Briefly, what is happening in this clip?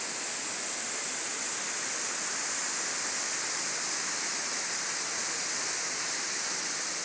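Small waterfall spilling down a rock face into a lake.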